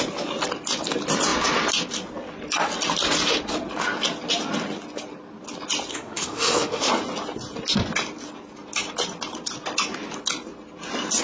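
Close-up eating sounds of biting and chewing a fried chicken drumstick: irregular wet smacks and clicks from the mouth, with one sharp knock about seven and a half seconds in.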